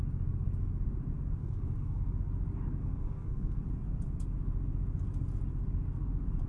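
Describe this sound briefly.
Steady low rumble of a moving train heard from inside the carriage.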